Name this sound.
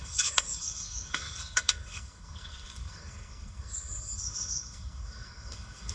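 bird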